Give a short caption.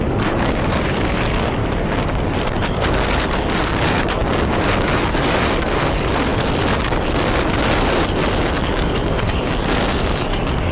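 Loud, steady wind buffeting the microphone of a vehicle moving along a road, with engine and road noise underneath.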